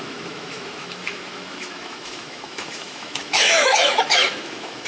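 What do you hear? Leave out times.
A person coughing.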